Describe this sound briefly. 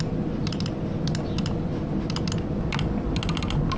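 Gaming-mouse buttons clicking repeatedly at an irregular pace, each a short press-and-release double tick: first a Logitech G Pro Wireless.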